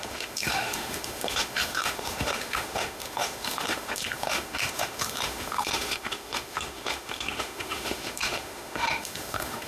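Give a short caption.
A person eating, chewing and crunching food in a dense run of small crunches and mouth clicks.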